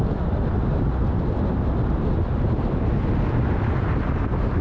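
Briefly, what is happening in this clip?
Steady road and wind noise of a car being driven, a constant low rumble with three brief swells of hiss.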